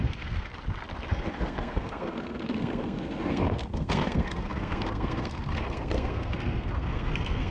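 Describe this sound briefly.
Mountain bike riding fast down a dry dirt and gravel trail: tyres crunching over loose stones, with frequent clicks and rattles from the bike over bumps, and wind rushing over the camera's microphone.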